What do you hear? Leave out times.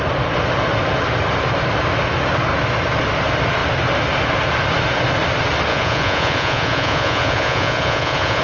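Large harvest machinery running steadily: a continuous, even mechanical noise of engine and drive with no change in pace.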